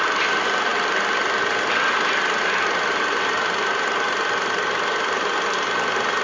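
Steady whirring clatter of a Super 8 film mechanism running, with a constant high whine over a low hum.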